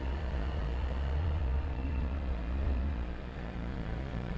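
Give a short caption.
Jeep Wrangler engine running as it drives, a steady low drone.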